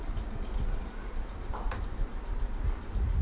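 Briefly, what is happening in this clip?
Computer keyboard keystrokes.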